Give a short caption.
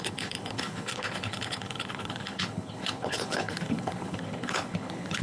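Irregular light clicks, taps and scrapes of a JBL Flip speaker's plastic housing parts being handled and fitted back together, a few of them louder.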